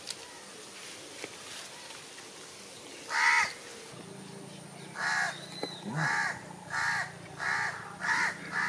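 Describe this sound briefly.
A bird calling repeatedly.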